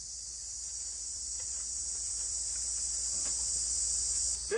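Insects in the forest chirring in a high, steady drone that grows louder and then drops back near the end.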